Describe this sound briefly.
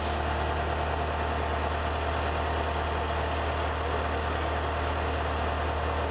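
Dura-Patcher spray-injection pothole patcher running steadily, its engine and blower pushing air and aggregate out through the boom hose nozzle.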